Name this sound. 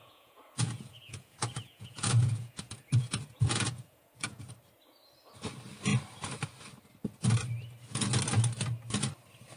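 clay handling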